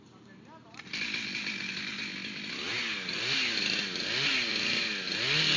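Gas chainsaw running loudly from about a second in, cutting, its engine pitch dipping and rising again about twice a second; it cuts off suddenly at the end.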